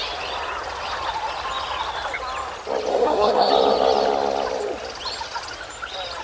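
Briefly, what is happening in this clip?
Mixed wetland birds calling: a dense chorus of many short, high calls.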